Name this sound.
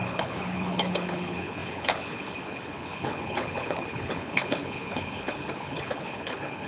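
wrench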